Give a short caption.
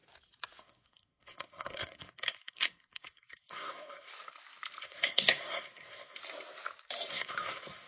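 Plastic topping packets from a salad kit tearing and crinkling as seeds and dried toppings are poured onto shredded cabbage and kale, in bursts with pauses.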